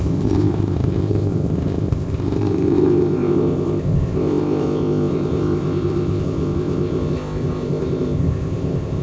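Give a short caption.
ATV engine running under a rider.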